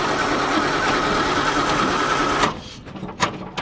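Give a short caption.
Starter motor cranking a Perkins 6354 six-cylinder diesel without it firing, its fuel lines cracked open to purge old diesel and air.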